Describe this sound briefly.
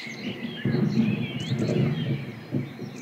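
Birds chirping and twittering continuously, many short calls high in pitch, faint.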